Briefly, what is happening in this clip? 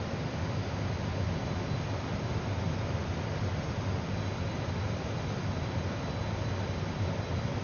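Steady low rushing noise of an Airbus A320 full flight simulator's cockpit in flight: the simulated airflow and engine sound, even throughout.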